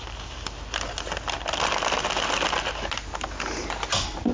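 A small jar of black embossing powder being handled on a craft table. There is a quick run of light clicks and rattles about one and a half seconds in, and a few sharp knocks near the end as it is set down.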